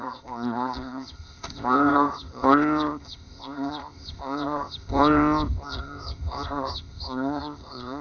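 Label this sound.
animal calls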